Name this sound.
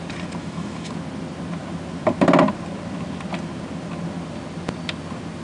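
hammer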